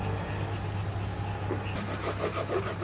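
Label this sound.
pencil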